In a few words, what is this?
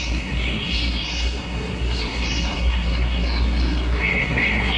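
bird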